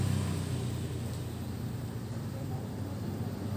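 A steady, low engine drone runs on without sudden changes.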